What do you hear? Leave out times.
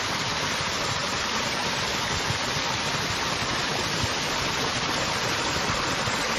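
Water rushing steadily through the spillways of a small model dam and churning down a dirt channel below a paddle-wheel turbine.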